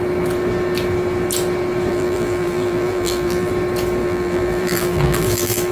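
A steady background hum with scattered small chewing clicks; about four and a half seconds in, a short run of crisp crunches as a hard corn taco shell is bitten.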